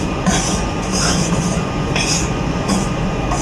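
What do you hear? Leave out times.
Wooden spatula stirring and scraping dry flour in a frying pan, an irregular run of short scrapes and light knocks over a steady low hum. The flour is being dry-toasted brown.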